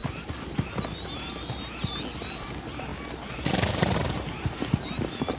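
Plains zebra herd milling close together: soft, scattered hoof steps and shuffling, with a brief louder burst of noise about three and a half seconds in. Faint high chirping runs underneath.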